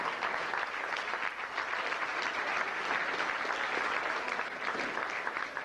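Audience applauding, many hands clapping densely, thinning out near the end.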